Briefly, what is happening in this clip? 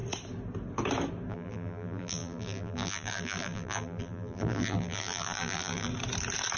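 Clear plastic shrink-wrap on a cardboard box being slit with a knife and peeled off. A few scattered clicks come first.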